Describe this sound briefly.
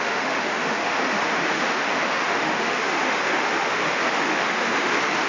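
Fast-flowing stream rushing over its bed in white water.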